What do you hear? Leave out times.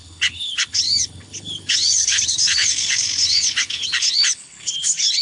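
Bird-lure recording of a dense, noisy chorus.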